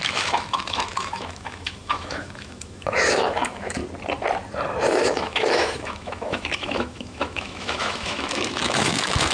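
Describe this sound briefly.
Close-up eating sounds of octopus in spicy sauce: irregular crunching, biting and wet chewing in bursts.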